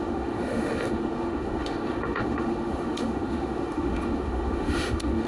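A few short, sharp clicks and clinks, the loudest a little over two seconds in, over a steady low hum.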